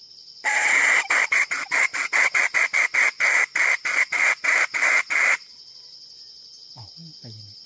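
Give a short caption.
Female jungle fowl's loud cackling call.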